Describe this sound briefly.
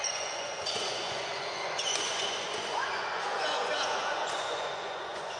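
Badminton rackets striking a shuttlecock in a doubles rally, a run of sharp clicks at irregular intervals, with short shoe squeaks on the court surface, echoing in a large hall.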